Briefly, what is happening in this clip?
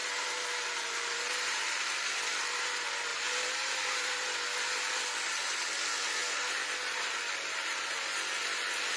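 Petrol brush cutter fitted with a cultivator attachment, its engine running at high revs while the rotating tines dig into dry soil.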